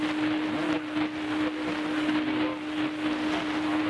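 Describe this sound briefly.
Shortwave static hissing from a Tecsun PL-310ET portable receiver tuned to a weak AM broadcast, with a steady low heterodyne whistle laid over the noise. Any programme audio is buried in the static.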